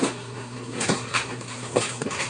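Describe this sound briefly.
Dog panting hard in short, irregular breaths as it chases a laser dot.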